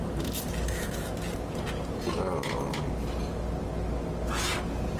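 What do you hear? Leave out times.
Shrink-wrapped vinyl LP jacket being handled and turned over: the plastic wrap crinkles and rubs in several short bursts.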